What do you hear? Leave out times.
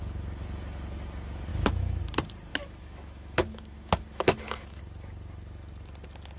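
Car engine running at low speed while a tyre rolls over objects, crushing them with repeated sharp cracks and crunches.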